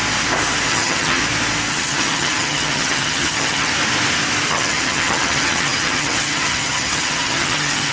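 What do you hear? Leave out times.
Sawmill band saw running and cutting through wood slabs fed by hand: a steady, even noise with a faint hum underneath.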